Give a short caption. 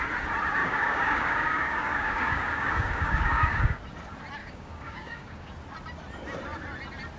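A large flock of pink-footed geese flying overhead, honking in a dense, continuous chorus.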